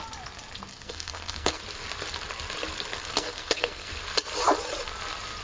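Chopped onion, garlic and chillies sizzling in hot mustard oil in a metal kadai, stirred with a metal spatula that clicks sharply against the pan several times.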